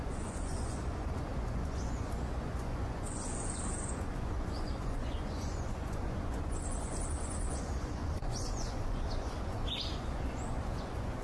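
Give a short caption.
Birds calling.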